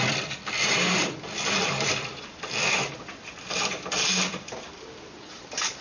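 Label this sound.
rubbing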